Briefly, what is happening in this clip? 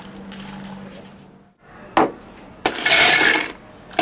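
Drink-making sounds at a café counter.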